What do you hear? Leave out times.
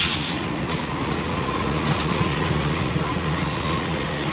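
A WDM3D diesel-electric locomotive passing close by at low speed. Its ALCO 16-cylinder engine runs with a steady low drone under the rumble of wheels over rail joints.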